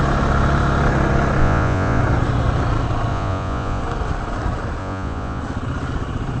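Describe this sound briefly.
KTM Freeride 350 single-cylinder four-stroke dirt bike engine running under way.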